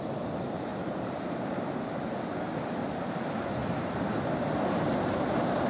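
Heavy surf from a hurricane swell breaking and washing up the beach: a steady rush of noise that grows louder about four and a half seconds in.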